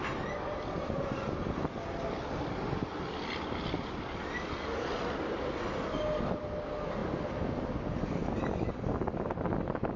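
Freight train cars rolling past at close range, a continuous rail rumble with wheels clicking over rail joints, thicker in the last few seconds, and brief faint squeals from the wheels.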